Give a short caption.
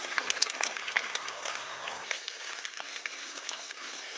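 Mountain bike rolling along a dirt and gravel singletrack: a steady crunch and hiss of the tyres on loose ground, with frequent clicks and rattles from the bike.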